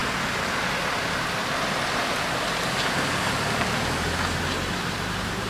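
Steady road traffic noise, with a low rumble swelling about three and a half seconds in as a car passes.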